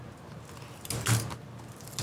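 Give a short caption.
Plastic shrink wrap being torn off a hobby box of trading cards and crinkled in the hands, with a few sharp knocks of the cardboard box being handled.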